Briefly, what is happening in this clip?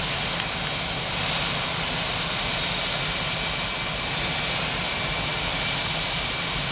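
Jet engines of several F/A-18 Hornets running on the ground, a steady loud rush with a high whine over it.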